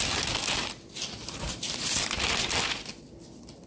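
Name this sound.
paper pages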